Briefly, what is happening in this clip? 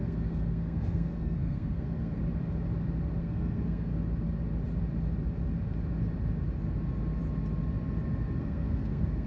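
Cabin noise of an Airbus A330-300 climbing after takeoff, heard from a window seat over the wing: the steady drone of its engines at climb power and the rush of air past the fuselage, with a strong low hum.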